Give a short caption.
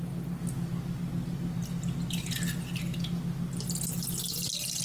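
Milk pouring in a thin stream into a glass bowl over a whole raw chicken.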